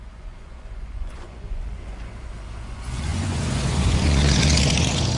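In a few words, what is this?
car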